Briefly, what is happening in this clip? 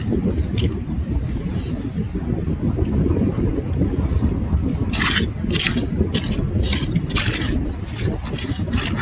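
Short-handled clam rake scraping and clicking through shelly mud as manila clams are dug out of a tidal mudflat, with many irregular sharp scrapes and shell clicks. A steady low rumble runs underneath.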